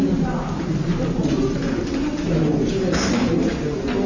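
Indistinct murmur of several people talking in a large room, with a brief hiss or rustle about three seconds in.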